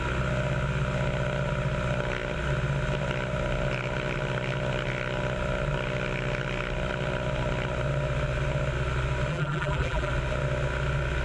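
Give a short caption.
Biplane's engine and propeller running steadily in flight, with a strong rush of wind over the wing-mounted microphone.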